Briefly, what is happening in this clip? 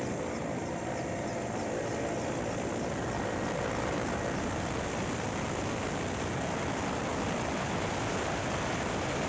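Helicopter rotor and turbine engines running loud and steady while hovering, heard from the open cabin door.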